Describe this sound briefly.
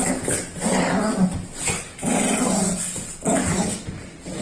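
A Shih Tzu and a French bulldog growling at each other as they play-fight, in irregular bursts that run on almost without a break.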